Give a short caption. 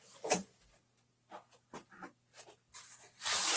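Heavy cardboard shipping box being worked loose and slid off a plywood crate: several separate stretches of cardboard scraping and rustling, with scattered knocks and taps.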